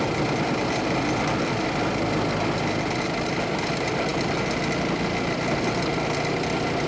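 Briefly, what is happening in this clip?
Small racing kart engine running at speed, heard close up from on board the kart. It is loud and continuous, with its pitch rising and falling gently as the kart goes down the straight and through the corners.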